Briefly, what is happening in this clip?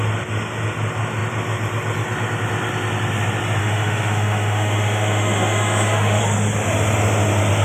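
Diesel trucks and cars driving past on a hill road: a steady low engine drone with tyre noise that swells and fades as each vehicle goes by.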